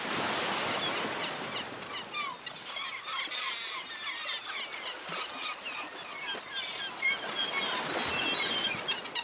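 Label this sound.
birds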